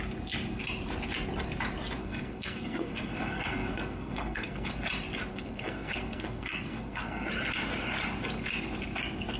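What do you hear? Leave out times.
Close-up sound of a person chewing and eating seafood boil in butter sauce.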